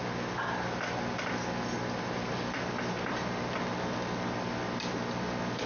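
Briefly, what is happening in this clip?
A dozen or so sharp small plastic clicks at irregular intervals as a computer mouse and its cable are handled and clicked, over a steady low hum.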